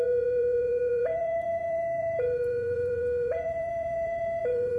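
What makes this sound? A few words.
level crossing alarm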